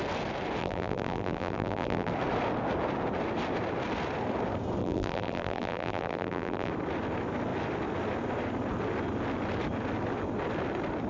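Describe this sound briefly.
A low steady hum with light clicks.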